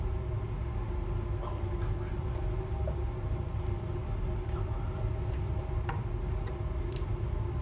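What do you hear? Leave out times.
A steady low mechanical hum runs throughout.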